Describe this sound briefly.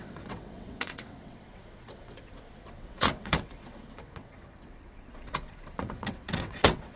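Scattered sharp metallic clicks and taps of needle-nose pliers working on small screws in the metal shield of an LCD monitor's power-supply board.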